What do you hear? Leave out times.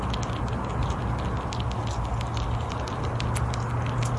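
Red squirrel cracking and nibbling sunflower seeds from a hand.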